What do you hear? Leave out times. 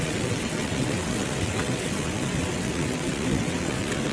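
The Ganga in monsoon flood: a swollen, silt-laden river rushing past in a steady, unbroken, deep rush of water.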